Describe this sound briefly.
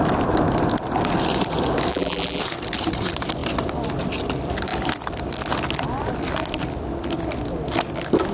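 A vehicle passing.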